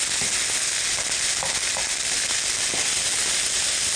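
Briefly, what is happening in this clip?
A few sharp knife taps as corn kernels are cut off the cob onto a cutting board.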